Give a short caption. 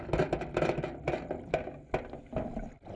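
Water gurgling and sloshing around a submerged camera.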